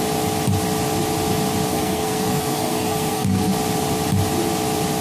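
A few soft computer mouse clicks, spaced a second or more apart, over a faint steady electrical hum.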